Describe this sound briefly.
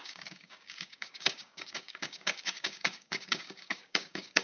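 Kitchen knife chopping charred carrots on a cardboard box.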